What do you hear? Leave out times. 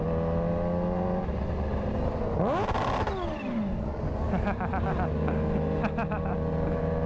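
Kawasaki Ninja H2's supercharged inline-four engine running under the rider at a steady city cruising pace, its pitch holding level for long stretches and shifting with throttle and gear changes.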